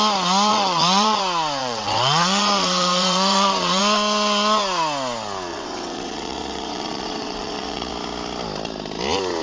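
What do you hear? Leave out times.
Two-stroke chainsaw idling steadily.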